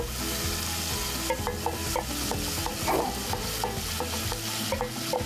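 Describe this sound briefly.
Tomato sauce poured into a hot pot of sautéed onion, ham and peas, sizzling with steady hiss and many small pops as it deglazes the pot.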